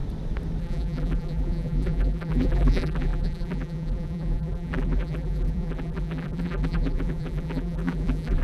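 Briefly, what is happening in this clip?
Car cabin noise while driving on a wet road: a steady low rumble of engine and tyres.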